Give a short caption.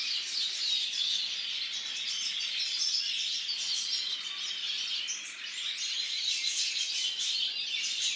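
Caged songbirds singing a continuous, dense twittering warble with many quick trills and chirps, unbroken throughout.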